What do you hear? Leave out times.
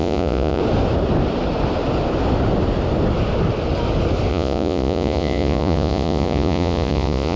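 Surf breaking steadily on a sandy beach, mixed with wind buffeting the microphone.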